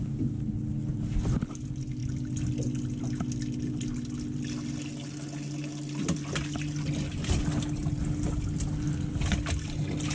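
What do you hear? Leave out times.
A steady motor hum aboard a bass boat.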